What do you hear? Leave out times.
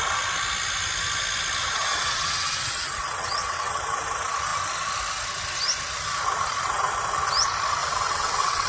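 Radio-controlled scale Massey Ferguson 185 tractor running while it pushes soil with its front blade: a steady hissy mechanical sound with a thin whine, from its electric drive and a sound module imitating a tractor engine.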